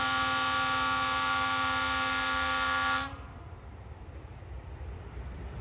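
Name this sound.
train horn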